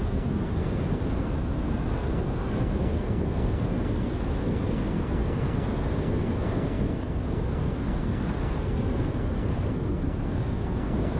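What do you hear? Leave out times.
Steady wind and tyre noise of a car driving at road speed.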